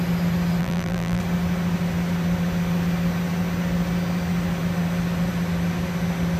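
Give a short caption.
Daewoo Puma 2000SY CNC lathe running with a steady machine hum.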